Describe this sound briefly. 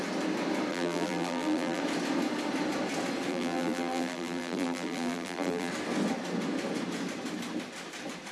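Electric cogwheel railcar of the Zugspitze rack railway running on the track, heard from inside the cab.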